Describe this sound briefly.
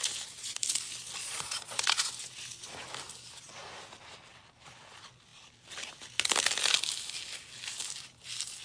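Dry floral foam, dusted with gym chalk and baby powder, crunching and crumbling as hands squeeze and press broken chunks. The crackle comes in irregular bursts with quieter gaps between them.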